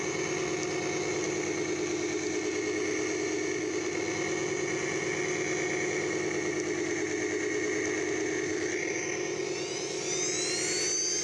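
Traxxas TRX-4 Sport RC crawler's electric motor and geared drivetrain running with a steady whir. About nine and a half seconds in, a high whine rises in pitch and then holds steady as the motor spins up.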